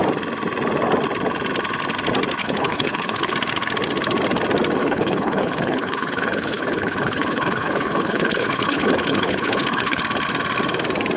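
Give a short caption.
Single-cylinder diesel engine of a two-wheel walking tractor running steadily under load as the mud-clogged tractor works through a wet rice field.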